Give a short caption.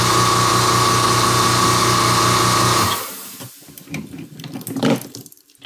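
Shop machinery runs steadily with a constant whine.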